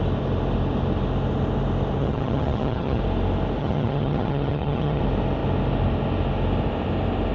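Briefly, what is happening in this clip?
Steady drone of running industrial plant machinery, a low hum with several steady tones underneath and no change in level.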